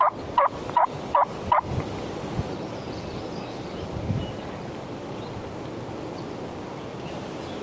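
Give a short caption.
Wild turkey calling.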